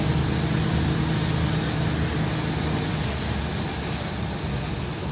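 Lorry engine droning steadily, with tyre and road noise heard from inside the cab. A brief whoosh comes right at the start, and the engine note fades about three seconds in.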